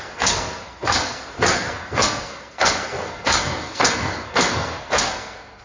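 Pallet-stacking machinery knocking heavily and repeatedly, about a dozen knocks at a little under two a second, each ringing out briefly; the knocking stops shortly before the end.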